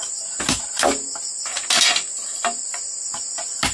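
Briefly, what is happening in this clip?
Irregular sharp knocks, some single and some in quick runs of two or three, over a steady high-pitched chorus of insects.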